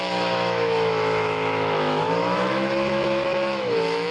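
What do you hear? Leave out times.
Engine of a classic modified Oliver pulling tractor under full load, pulling a weight-transfer sled.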